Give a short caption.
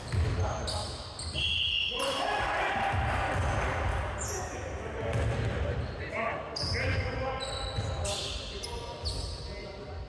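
Basketball bouncing on a hardwood gym floor in game play, with players' voices, echoing in a large hall.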